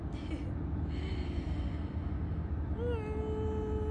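Steady low rumble of a moving car, heard from inside the cabin. About three seconds in, a voice holds a single note for about a second and a half.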